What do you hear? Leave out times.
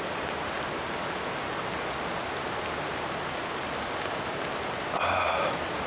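Steady light rain falling, an even hiss.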